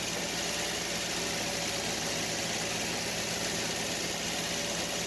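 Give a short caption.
Sawmill engine running steadily.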